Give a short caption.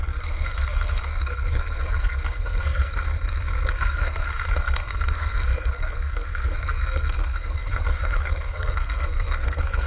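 A multi-dog racing cart rolling fast over a rough grass course, heard from a camera mounted on the cart: a steady, heavy low rumble of wind and vibration on the microphone, with scattered light clicks and rattles.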